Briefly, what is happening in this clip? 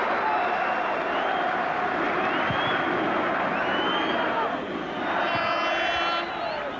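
Large football stadium crowd singing and chanting together, loud and sustained, right after a near-miss by the home side late in the match.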